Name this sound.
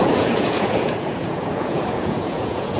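ocean waves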